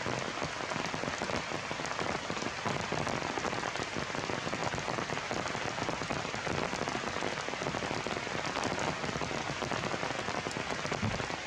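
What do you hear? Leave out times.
Steady rain falling on forest leaves: an even hiss with scattered ticks of single drops.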